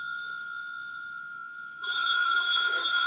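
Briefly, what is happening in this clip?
Telephone bell ringing.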